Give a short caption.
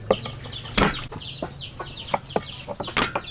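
A knife blade knocking on a thick wooden chopping block as tomatoes are sliced, with scattered single strikes.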